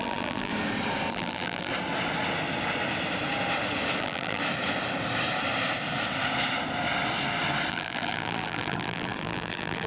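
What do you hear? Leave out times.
Airbus A350-900's twin Rolls-Royce Trent XWB turbofans at takeoff thrust as the jet lifts off and climbs out overhead.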